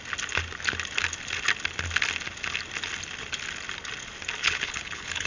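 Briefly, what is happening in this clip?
Steady rain patter, thick with close, crackly drop ticks, and rainwater trickling out of a metal gutter downspout onto concrete.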